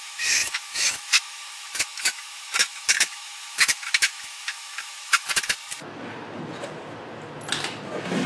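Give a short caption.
Cordless drill run in short bursts, pre-drilling and driving screws into a wooden box, among many sharp clicks and knocks of handling.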